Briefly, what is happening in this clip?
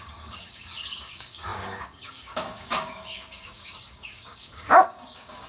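Rottweilers barking during play.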